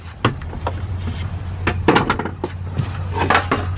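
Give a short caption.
Plywood sheet being handled.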